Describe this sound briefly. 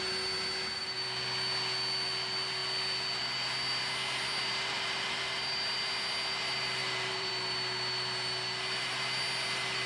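Handheld belt sander, mounted upside down in a stand, running steadily with a whine while a piece of saw-blade steel is ground against the belt, throwing sparks.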